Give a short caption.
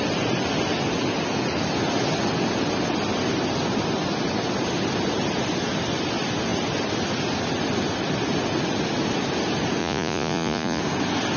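Muddy floodwater pouring through the open sluice gates of a river barrage and churning in the basin below: a steady, loud rush of water.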